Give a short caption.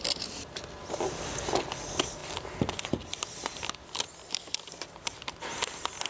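Adhesive vinyl wrap film being handled on car trim: faint, irregular crinkles, small clicks and scrapes as the film is lifted, repositioned and pressed down by hand.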